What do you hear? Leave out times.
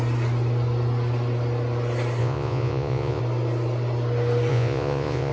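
A fan motor running with a steady low hum and fainter overtones above it.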